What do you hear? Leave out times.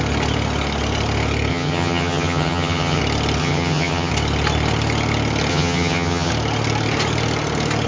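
Steady, low engine running sound of a tractor pulling a load.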